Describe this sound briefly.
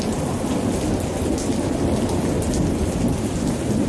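Steady rain in a thunderstorm.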